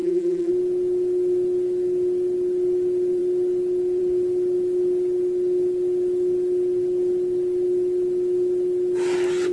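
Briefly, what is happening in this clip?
A steady, unchanging single-pitched hum. A few faint brief noises come over it.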